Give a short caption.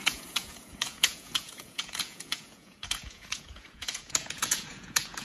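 Roller-ski pole tips striking asphalt in quick, irregular sharp clicks as several skiers skate past poling, over the low rumble of the roller-ski wheels on the pavement.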